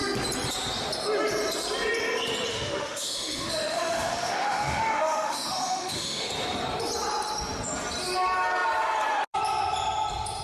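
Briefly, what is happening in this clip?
Live gym sound of a basketball game: a basketball dribbling on the court floor amid players' shouts, echoing in a large hall.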